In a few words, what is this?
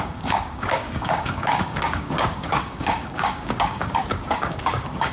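horse hooves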